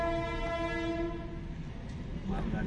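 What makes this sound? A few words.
train horn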